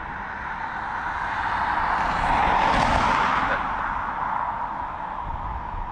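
Twin Rolls-Royce BR725 turbofans of a Gulfstream G650ER at takeoff power as the jet rolls down the runway: steady jet engine noise that swells, with a sharper hiss, to a peak about three seconds in, then eases off.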